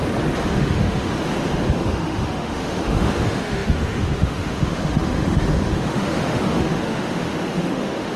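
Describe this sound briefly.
Small surf waves breaking and washing up a sandy beach in a steady, swelling wash.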